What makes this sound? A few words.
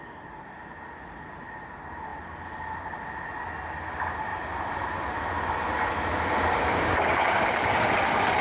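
train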